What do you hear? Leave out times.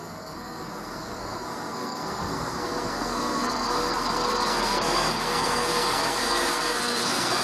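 Class 170 Turbostar diesel multiple unit arriving at the platform.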